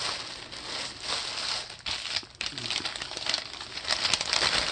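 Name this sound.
plastic bag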